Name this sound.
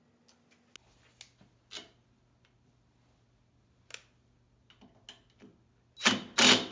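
cordless drill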